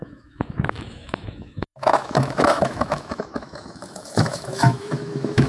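A few light metallic clicks, one sharp, from handling the oil filter housing, then diesel poured from a plastic jerry can splashing into a steel basin from about two seconds in.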